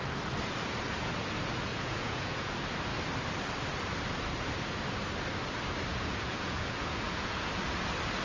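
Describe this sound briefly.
Menzenschwand waterfall and its stream rushing through the gorge: a loud, steady roar of falling water.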